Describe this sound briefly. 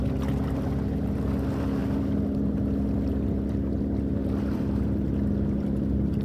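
A boat engine running steadily, a constant hum, with wind and water noise behind it.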